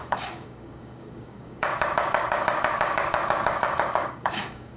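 Kitchen knife slicing crimini mushrooms on a wooden cutting board, in quick even knocks about six a second. The knocks stop twice briefly: once for about a second and a half near the start and once shortly before the end.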